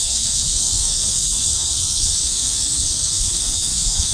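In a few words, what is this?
hiss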